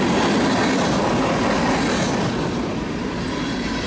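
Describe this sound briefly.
Freight train of covered hoppers and tank cars rolling steadily past close by: a continuous rumble and clatter of steel wheels on the rails, with faint high-pitched wheel squeal coming and going.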